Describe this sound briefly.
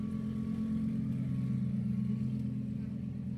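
Lamborghini Huracán V10 engine running at low revs, a loud steady low drone whose pitch steps up and down a few times as the car creeps along.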